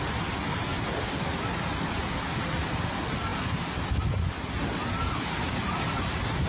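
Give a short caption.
Hurricane wind and rain making a steady rushing noise.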